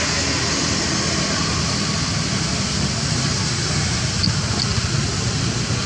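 Steady, even background noise with no distinct source, broken by two brief faint high chirps about four and four and a half seconds in.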